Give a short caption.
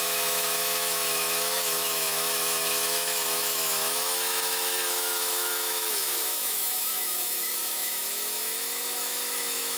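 Portable band sawmill running.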